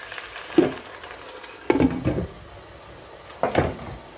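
Spatula stirring and scraping potatoes and tomatoes frying in oil in a pot, over a steady low sizzle, with three short scrapes about a second apart. Near the end a glass lid is set down on the pot.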